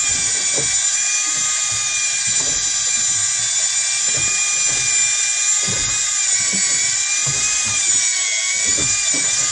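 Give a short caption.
Electric fishing reel's motor whining steadily as it winches in line against a hooked fish, its pitch dipping slightly now and then under the strain.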